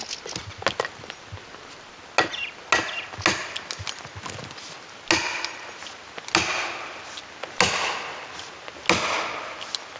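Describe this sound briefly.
An axe hammering plastic felling wedges into the back cut of a large spruce to tip the back-leaning tree toward the felling direction. About ten sharp strikes.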